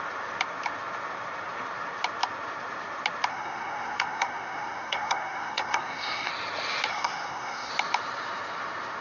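Steering-wheel multifunction buttons of a 2017 Volkswagen Golf clicking as they scroll through the instrument-cluster menus. The clicks come in pairs, a press and a release, roughly once a second, over a steady faint cabin background.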